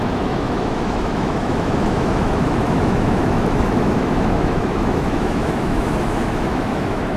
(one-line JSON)
{"title": "Garryvoe Beach, East Cork, Ireland - Tide Coming In, Slowly.", "date": "2019-01-04 12:57:00", "description": "Recorded using Tascam DR-05 inbuilt microphone. Standing in shallow water while the tide decides whether to go in or out.", "latitude": "51.86", "longitude": "-7.99", "timezone": "Europe/Dublin"}